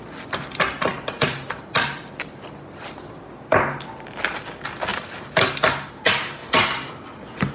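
A string of irregular sharp cracks and clicks close to the microphone, about a dozen over several seconds, some coming in quick pairs.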